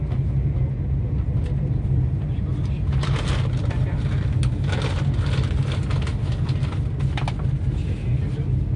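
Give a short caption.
Steady low rumble of a moving vehicle heard from inside, running evenly.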